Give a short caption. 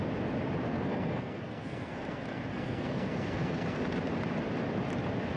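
Volcanic vent erupting, with lava spattering from the crater: a loud, steady rushing noise.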